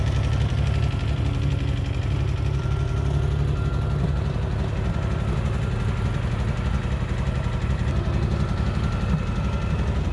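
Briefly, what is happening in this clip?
Farmall 706 tractor engine idling steadily, with a low, even rumble.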